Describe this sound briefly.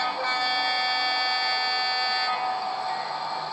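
Onboard sound decoder of a Rapido HO-scale Budd RDC model playing a steady diesel engine run with an air horn. The horn sounds the grade-crossing pattern: two long blasts, a short one and a final long one.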